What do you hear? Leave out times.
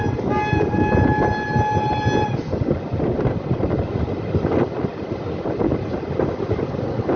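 WAG-9HC electric locomotive's horn sounding over the rumble and clatter of the moving train.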